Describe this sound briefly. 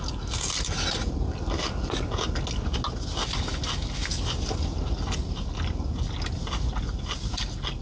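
Close-miked chewing of chicken and stewed cabbage, with many small sharp mouth clicks and crunches, over a steady low hum.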